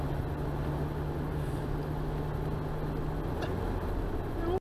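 Steady engine and road noise inside a moving car, with a low hum; it cuts off suddenly near the end.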